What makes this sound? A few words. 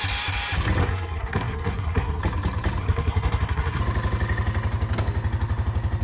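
engine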